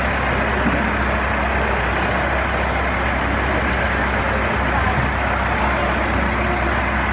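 Modern farm tractor's diesel engine running steadily, a constant low hum with no change in speed.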